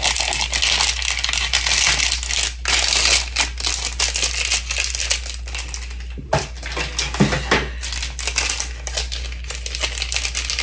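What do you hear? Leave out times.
Small clear plastic jewelry bags crinkling continuously as they are handled and pulled open.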